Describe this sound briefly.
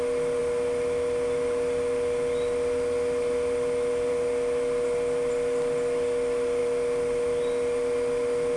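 Steady electric hum of an egg incubator's running motor, one constant tone with weaker tones around it.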